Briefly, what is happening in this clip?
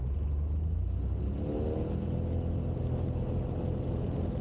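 Jabiru 3300 six-cylinder aircraft engine and propeller of a Zenith 601XL, heard from inside the cockpit: running low and steady.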